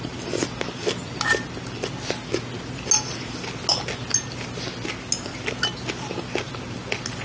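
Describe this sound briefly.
Close-miked chewing of a crunchy raw radish and spinach salad.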